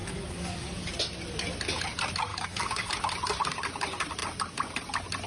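Fast, rapid metal-on-metal clinking of cooking utensils at a kothu parotta stall, starting about two seconds in, over a steady low mechanical hum.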